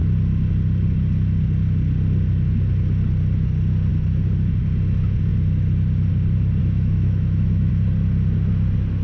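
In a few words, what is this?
UTV engine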